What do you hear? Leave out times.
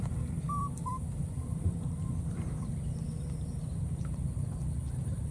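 Outdoor natural ambience: a steady low rumble under a steady high-pitched hiss.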